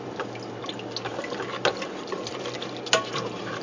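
A spoon stirring thick sour-cream sauce in a stainless pressure-cooker pot: wet stirring with scattered clicks of the spoon against the pot, two louder knocks about one and a half and two and a half seconds in. A low steady hum runs underneath.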